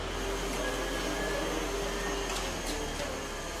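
Steady mechanical hum and rushing noise, with a faint steady tone through the middle and a few faint clicks.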